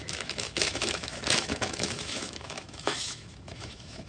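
A clear plastic sleeve crinkling, with paper rustling, as envelopes and letter sheets are slid out of it. The scratchy crackling comes in irregular bursts and dies down about three seconds in.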